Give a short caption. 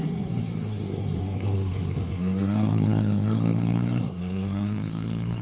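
Bucci BR10GP mini racing motorcycle's engine revving up and dropping back again and again as it is ridden hard through the corner.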